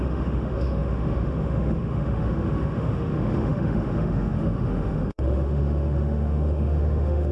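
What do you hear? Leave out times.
Steady road noise of a car driving, heard inside the cabin, with a low drone under an even hiss.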